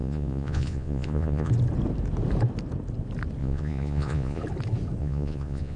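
Wind buffeting the microphone, with water sloshing against a kayak hull, in a steady uneven rumble with scattered faint clicks.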